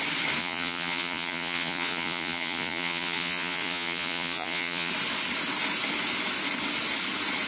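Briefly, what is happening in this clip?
Loud, steady motor and chopping noise of a stainless-steel food processor grinding raw walnuts and pitted dates into a crust mix.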